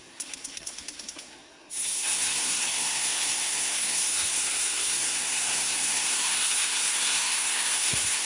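Can of freeze spray hissing in one long burst of about six seconds, starting and stopping abruptly, then a short second burst near the end. It is being sprayed on a shorted logic board to find the component that heats up.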